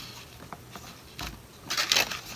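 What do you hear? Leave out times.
Hands tying baker's twine around a paper envelope and cardboard ViewMaster reel: faint paper rustling and crinkling with scattered light taps and clicks. A faint low hum comes and goes.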